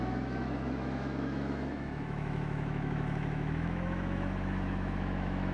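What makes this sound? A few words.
tractor engine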